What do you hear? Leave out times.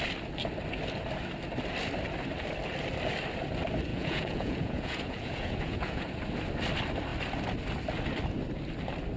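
GMC Yukon driving slowly over a rough, wet dirt trail.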